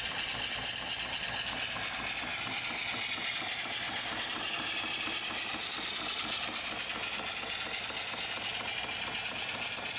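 Small stationary steam engine with a vertical boiler running steadily at speed, a fast even beat of exhaust chuffs under a constant hiss of escaping steam. It is belt-driving a generator that is charging a battery.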